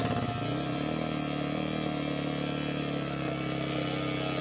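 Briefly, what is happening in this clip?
Drag-racing underbone motorcycle engine revved in quick pulses.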